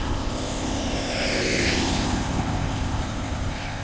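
A van and a car driving past close by on a paved road. Engine hum and tyre noise swell as the van goes by about two seconds in, then ease off as it pulls away.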